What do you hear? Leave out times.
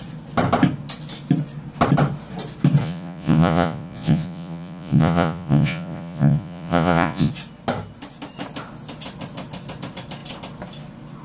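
Plastic rolling pin rolling out fondant on a granite countertop.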